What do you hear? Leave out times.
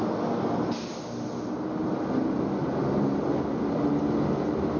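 Locomotive-hauled passenger train pulling out and rolling past a platform in an underground station, with continuous wheel and running noise.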